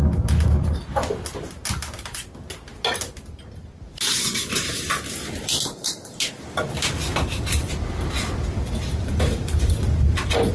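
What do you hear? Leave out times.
Small wood fire crackling and popping in an open hearth grate as split kindling is handled and laid on, with irregular sharp clicks over a low rumble that grows as the fire takes.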